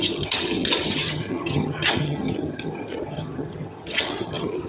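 Sheet of sublimation paper rustling and crackling under hands smoothing it flat, in a few short strokes, the sharpest about half a second, two seconds and four seconds in.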